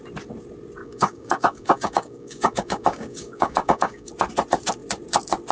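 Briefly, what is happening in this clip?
Kitchen knife slicing spring onion into rounds on a bamboo cutting board.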